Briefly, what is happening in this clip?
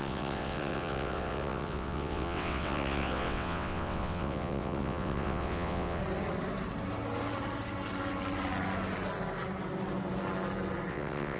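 Hughes 500D turbine helicopter flying low and passing close overhead, its rotor and turbine running steadily.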